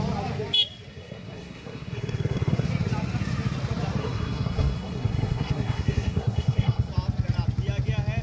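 Motorcycle engine running close by, a steady fast-pulsing idle that comes up about one and a half seconds in, with people talking over it. There is a short sharp sound about half a second in.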